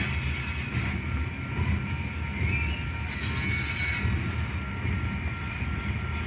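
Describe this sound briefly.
Covered hopper cars of a grain freight train rolling past with a steady low rumble, their wheels squealing in thin, steady high tones.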